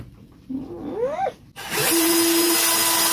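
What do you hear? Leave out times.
Cordless drill with a long bit boring into a pine timber frame.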